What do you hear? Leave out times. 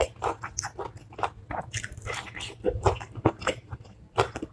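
A person eating a chicken curry and rice meal close to the microphone: chewing with crisp, crunchy bites and many irregular sharp mouth clicks.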